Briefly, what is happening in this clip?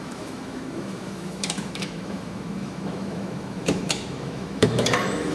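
Hydraulic elevator.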